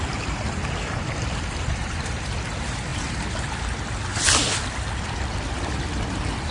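Shallow creek water flowing and trickling over stones, faint and steady, with a brief rush of noise about four seconds in.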